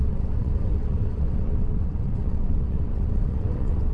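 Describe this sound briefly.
Steady low rumble of engine and tyre noise inside a vehicle cabin at motorway speed.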